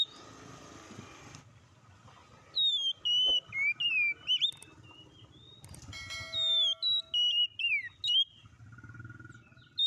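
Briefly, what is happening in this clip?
Oriental magpie-robin (kacer) singing persistently: loud whistled phrases of sliding, mostly falling notes, delivered in about five bouts with short pauses between.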